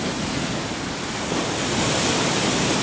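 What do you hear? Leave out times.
Surf: waves breaking and washing up a beach.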